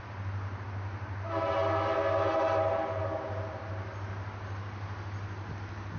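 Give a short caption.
CSX GP40-2 diesel locomotive sounding its multi-note air horn as it approaches.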